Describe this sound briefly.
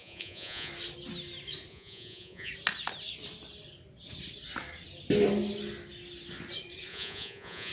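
Birds chirping and calling throughout over the rustle of wheat straw being shaken out of a sack onto a heap.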